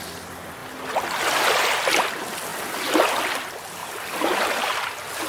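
Seawater lapping and sloshing in a narrow gap between rocks, swelling and ebbing about three times.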